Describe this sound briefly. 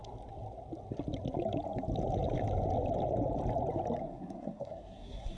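Scuba diver breathing through a regulator underwater: a hissing inhale.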